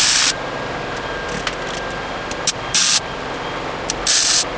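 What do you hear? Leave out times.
Wire-feed welder laying short stitch welds on a steel engine mount.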